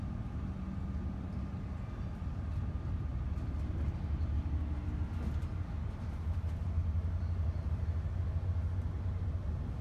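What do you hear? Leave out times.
Greyhound coach in motion: its diesel engine and road noise make a steady low drone.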